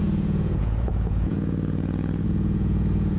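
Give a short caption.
Triumph Speed Twin 1200's parallel-twin engine running under way.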